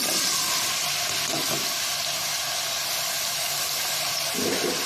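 Arbi (taro root) sticks tipped into medium-hot cooking oil in a pan: a loud burst of sizzling as they land, settling into a steady frying sizzle.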